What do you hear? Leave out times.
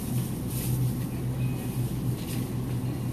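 Grocery store room tone: a steady low mechanical hum, the kind made by refrigeration or ventilation equipment, over a faint background hiss.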